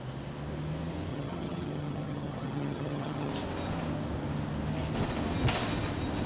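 Cabin noise inside a Mercedes-Benz Sprinter 516 CDI minibus on the move: a steady low diesel engine drone and road rumble, growing slightly louder as the bus gets under way. A single sharp knock sounds about five and a half seconds in.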